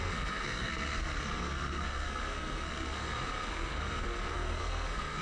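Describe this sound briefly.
Racing kart engine at full race pace, heard from on board, its revs rising and falling through corners and straights, with a strong low rumble and a few sharp knocks.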